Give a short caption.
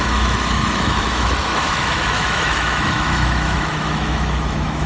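A moving road vehicle's engine and road noise.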